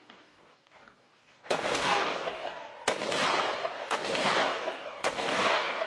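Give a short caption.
Rifle gunfire.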